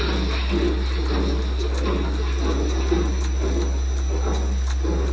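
A steady low hum with a faint, steady high whine above it and faint, indistinct muffled sounds.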